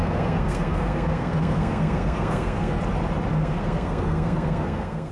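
Steady low hum of the docked car ferry Ishikari's engines running at its berth, over general port noise. The hum eases slightly just before the end.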